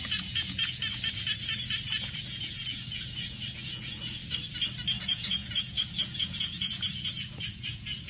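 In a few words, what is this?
frogs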